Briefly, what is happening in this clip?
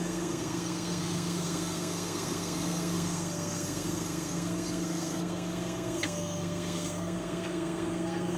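John Deere 310SE backhoe's diesel engine running at a steady pitch while its hydraulics push a homemade wedge down through a firewood round to split it, with a couple of faint cracks.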